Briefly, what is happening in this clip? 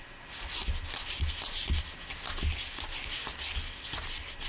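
Baseball trading cards (2019 Topps Allen & Ginter) being flipped through by hand and laid onto a stack on a tabletop: a steady run of soft card clicks and slaps, with a few louder taps on the table.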